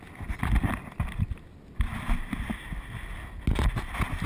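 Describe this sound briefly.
Water splashing and slapping against a plastic sit-on-top kayak.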